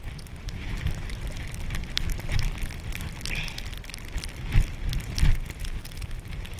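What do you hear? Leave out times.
Skis sliding through deep powder snow, a steady hiss broken by irregular crunches, crackling and a few louder knocks, picked up close on a body-worn camera.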